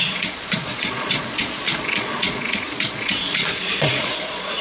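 Fly-tying thread being wound around a hook in a vise, light clicks coming about three a second with the turns. The clicks stop a little over three seconds in, and a soft hiss follows.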